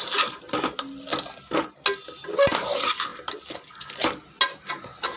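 Metal spoon scraping and clinking against a metal cooking pot as uncooked rice is stirred into fried masala, in a run of quick, irregular strokes.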